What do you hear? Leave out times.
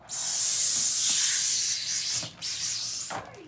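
Protective plastic film being peeled off a clear acrylic frame pane.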